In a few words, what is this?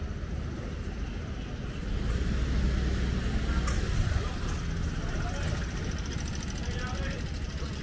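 motorbike traffic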